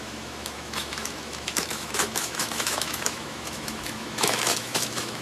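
Plastic shipping pouch being crinkled and torn open by hand, in short irregular crackles and rustles that come in flurries about one and a half seconds in and again near the end.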